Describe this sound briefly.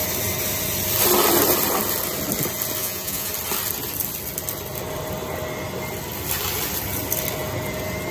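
Vacuum cleaner running steadily as it sucks up a mix of debris, its motor noise covering most of the pickup.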